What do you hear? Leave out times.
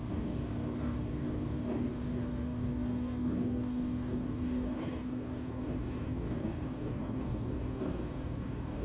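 A Tosa Kuroshio 9640-series diesel railcar running between stations: a steady engine drone whose tones shift a little in pitch, over rumbling wheel and rail noise.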